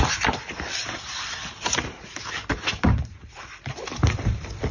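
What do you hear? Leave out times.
Pages of a picture book being turned and handled.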